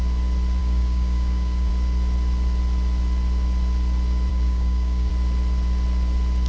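Steady low electrical mains hum with fainter higher steady tones above it, and a faint tick near the end.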